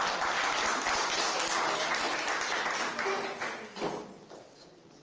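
A small audience clapping for about four seconds before it fades away.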